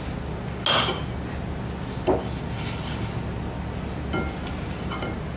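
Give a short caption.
Spatula stirring thick chocolate chip cookie dough in a glass mixing bowl, with scattered knocks and clinks of the spatula against the glass.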